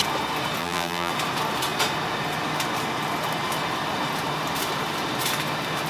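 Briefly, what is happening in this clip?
Steady kitchen noise: a continuous hiss with a low hum, the hot stone pot of chicken and rice sizzling on the burner, and a few light clicks.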